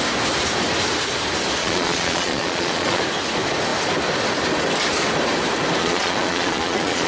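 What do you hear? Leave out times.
Freight train of boxcars and tank cars rolling past close by: a steady loud rumble and rattle of steel wheels on rail.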